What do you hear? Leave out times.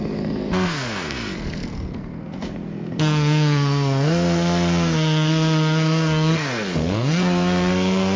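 Top-handle two-stroke chainsaw running under load as it cuts through a eucalyptus stem.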